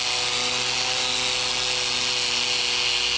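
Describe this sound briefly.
Electric angle grinder with an abrasive disc running continuously, sanding carved jackfruit-root wood, with a steady grinding hiss. The motor's pitch sags and recovers a few times as the disc is pressed into the wood.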